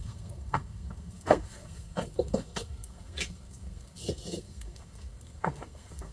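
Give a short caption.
Irregular light knocks and clicks of kitchen work, utensils and cookware handled while preparing food, over a low steady rumble.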